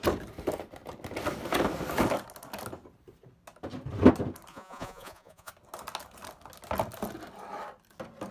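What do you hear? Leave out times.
A cardboard and plastic model-car box being handled and opened: flaps pulled open, plastic packaging crinkling and rustling, with scattered clicks and knocks.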